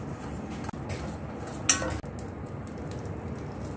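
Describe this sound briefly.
Melted butter sizzling softly in a stainless steel pan while a wooden spoon stirs it.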